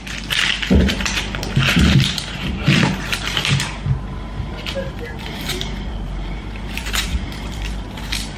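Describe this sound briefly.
Kitchen knife cutting and peeling small onions on a wooden cutting board.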